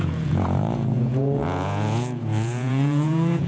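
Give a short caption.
Rally cars on a tarmac track.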